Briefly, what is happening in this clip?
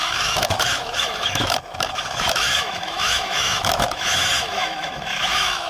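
Onboard sound of a Team Associated B5M 2WD electric RC buggy racing: its motor and gears whine up and down with the throttle, the tyres scrabble on the clay, and the chassis clatters with sharp knocks from bumps and landings.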